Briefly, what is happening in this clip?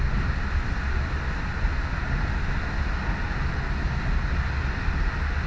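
Running noise of a moving passenger train heard from inside the carriage: a steady low rumble of wheels on the track with a rush of air.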